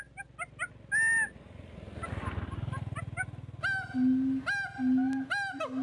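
Animal calls: short clucking notes about four a second, then a loud held honk-like call just after a second in, and from about four seconds in a series of repeated calls falling at their ends, with a lower steady hoot between them.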